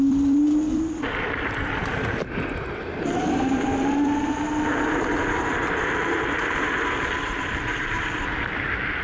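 Dualtron electric scooter's motor whining, the whine rising slowly in pitch from about two and a half seconds in as the scooter picks up speed, over a steady rush of wind and tyre hiss on the wet road. A single sharp click about two seconds in.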